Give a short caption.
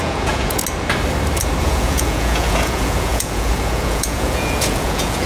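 Kitchen shears snipping through mantis shrimp shell.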